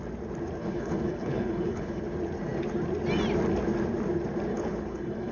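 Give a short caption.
Steady rolling rumble of track bicycles riding at speed.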